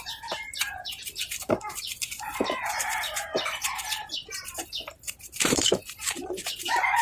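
A small brush scrubbing a greasy gear over a tub of cleaning fluid: a run of quick scratchy clicks and light splashing, with one louder knock or splash near six seconds in.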